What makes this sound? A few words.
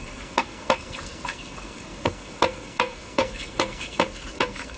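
stick on bamboo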